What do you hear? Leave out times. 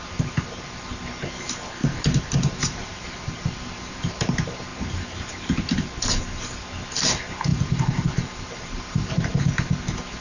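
Typing on a computer keyboard in short, irregular bursts of key clicks, with brief pauses between them.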